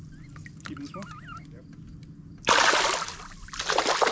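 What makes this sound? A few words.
fish splashing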